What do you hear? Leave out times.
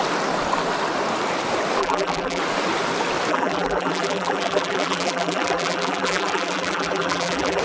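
Shallow mountain creek running over rocks: a steady, even rush of riffling water.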